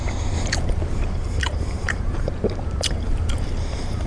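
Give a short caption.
A person biting into and chewing a mouthful of barbecue burger on a grilled bun, heard as many short, irregular mouth clicks and smacks with some crunch from crispy onions in the filling.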